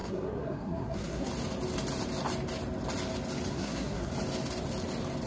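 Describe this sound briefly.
A steady hum with several faint steady tones, at an even level throughout.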